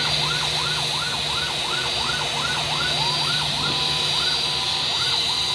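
Airport fire truck siren wailing fast, its pitch sweeping up and down about three times a second and turning uneven about halfway through, over a steady high whine and a low drone.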